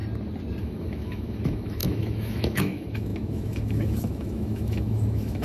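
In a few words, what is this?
shopping trolley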